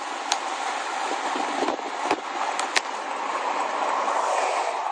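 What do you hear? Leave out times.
Car driving on a paved road, heard from inside the cabin: steady road and tyre noise.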